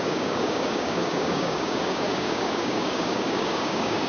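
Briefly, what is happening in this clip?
Mountain stream rushing over boulders and small cascades: a steady, unbroken rush of water.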